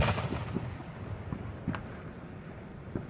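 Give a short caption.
Fireworks going off.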